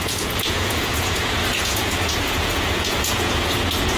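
Light rain falling, with about half a dozen single drops ticking sharply at irregular moments over a steady hiss and a low rumble.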